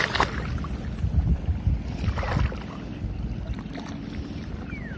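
Wind rumbling on the microphone over shallow seawater, with two short splashes of water, one at the start and one about two seconds in.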